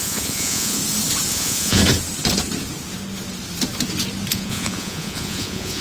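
Inside a LiAZ 5292.67 city bus, a loud thump about one and a half seconds in is followed by a lighter knock half a second later, typical of the doors shutting at a stop. Then the engine hums low as the bus pulls away.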